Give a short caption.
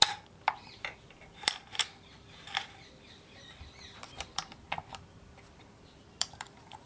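Small metal and plastic parts of a two-stroke engine's recoil starter being handled and fitted by hand: scattered clicks and taps.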